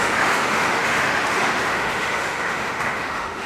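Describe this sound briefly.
Audience applauding steadily, a long, even round of clapping.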